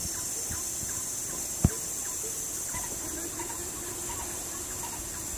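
Outdoor ambience: a steady high insect hiss with faint, short, repeated low bird notes, and a single sharp knock about one and a half seconds in.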